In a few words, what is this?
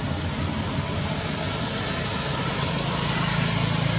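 engine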